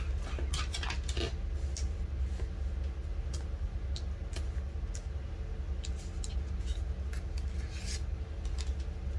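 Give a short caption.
Tarot cards being handled.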